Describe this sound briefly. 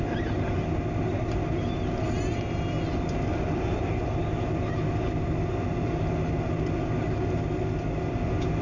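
Steady cabin drone inside a Boeing 747-400 taxiing after landing: a low engine hum with a steady mid-pitched tone running over it.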